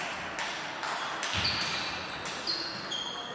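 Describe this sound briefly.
Table tennis balls clicking off bats and bouncing on tables, with many short ringing pings from several matches in a hall.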